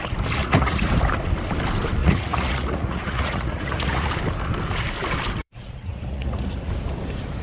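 Wind buffeting the microphone of a camera on a sea kayak, with choppy water splashing against the hull. The sound drops out for an instant about five and a half seconds in.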